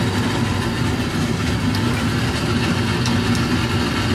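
Steady low mechanical hum, with a few faint strokes of a paintbrush on the painted wooden box.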